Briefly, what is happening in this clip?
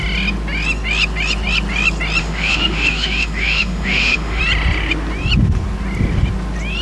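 A flock of small birds chirping: many quick, high, curved chirps in rapid overlapping runs.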